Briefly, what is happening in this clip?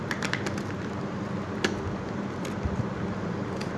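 Cardboard chocolate gift box being handled and opened by hand: scattered sharp clicks and taps as the flaps and inner tray are moved, over a steady background hiss.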